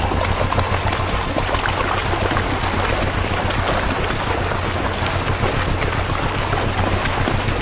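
Lionesses wading through a shallow river, water splashing and sloshing around their legs in many small, quick splashes. A steady low drone runs underneath.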